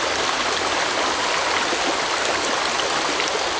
Streams, The sound of water streams
Zoom H2n Spatial audio